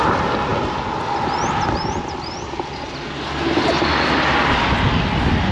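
Distant motor noise, a steady hum that eases after about two seconds and swells again, with small birds giving short rising chirps over it.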